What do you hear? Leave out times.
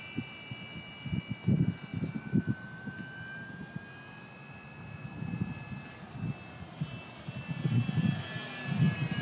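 Electric motor and propeller of a ParkZone F4U-1A Corsair RC plane flying overhead: a high whine whose pitch slides slowly up and down as the plane passes. A gusty low rumble of wind on the microphone comes and goes over it.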